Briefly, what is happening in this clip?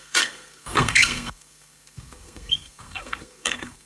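Foley for a small clockwork figure.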